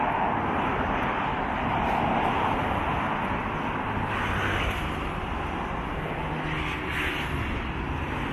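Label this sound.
vehicle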